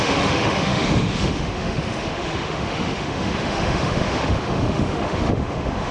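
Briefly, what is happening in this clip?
Jet engines of an Airbus A320 airliner running as it taxis and rolls onto the runway, a steady loud rush.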